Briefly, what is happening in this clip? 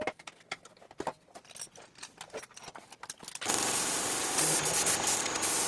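Workshop machine noises.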